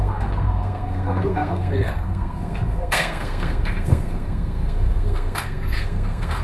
Hulin St., Xinyi Dist. - Traditional markets
7 November 2012, 06:46